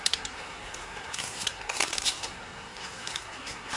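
Cards being drawn out of an opened foil trading-card booster wrapper: light crinkling of the foil and the soft slide of the card stack, heard as scattered small ticks and rustles over a faint steady hum.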